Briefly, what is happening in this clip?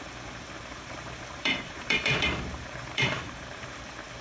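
Pan of chicken stock and white wine bubbling steadily at a boil as it reduces.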